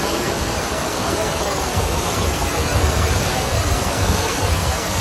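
Artificial waterfall cascading down tiers of rock into a pool: a steady, even rush of falling water.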